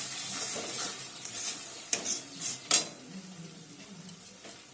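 Metal spatula stirring and scraping thick masala paste in a metal kadai while it sizzles in oil, with a few sharper scrapes about two and three seconds in. The oil has separated from the masala, the sign that it is fully fried.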